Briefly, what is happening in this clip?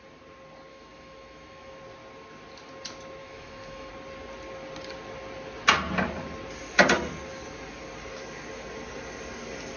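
A few scattered knocks and clunks.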